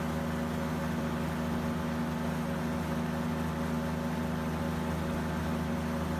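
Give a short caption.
Engine and propeller of an open-cockpit ultralight aircraft droning steadily in level flight, with no change in pitch.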